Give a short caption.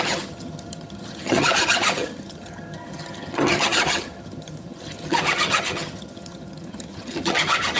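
Chef's knife slicing a kimbap roll on a cutting board. Each cut saws through the seaweed wrap and ends in a sharp tap of the blade on the board.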